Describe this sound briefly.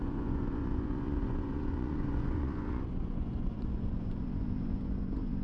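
Hero Xpulse 200 4V's single-cylinder engine running steadily through a Norifumi Noctus T5 aftermarket exhaust while riding, loud enough to drown out talk.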